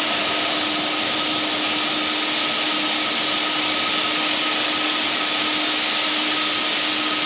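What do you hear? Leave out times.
Hydraulic power pack's electric motor and pump running steadily: an even mechanical drone with two constant whining tones, one low and one higher.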